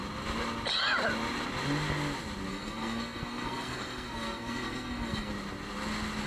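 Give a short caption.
Yamaha WaveRunner jet ski engine running under way, its drone slowly rising and falling in pitch as the throttle and the hull's contact with the water change, over a rush of water and spray.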